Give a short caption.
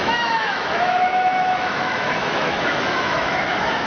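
Steady, echoing din of an indoor swimming pool hall: swimmers splashing through their strokes and spectators' voices.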